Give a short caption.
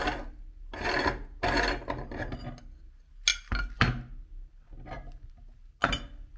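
Belt-driven meat grinder running steadily with a low hum as it grinds bars of soap into crumbs.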